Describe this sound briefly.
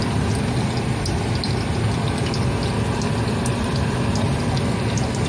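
Spring rolls deep-frying in a pot of hot oil: steady sizzling and bubbling, with scattered tiny crackles and pops.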